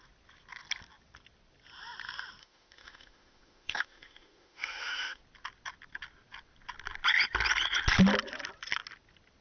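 Underwater crackling and scattered sharp clicks picked up through the housing of a Water Wolf underwater fishing camera on the line. About seven and a half seconds in comes a louder burst of rushing, knocking noise with one heavy thump.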